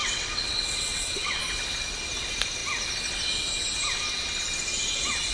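Tropical forest ambience: a steady high insect drone, with a short rising call repeated every second or so.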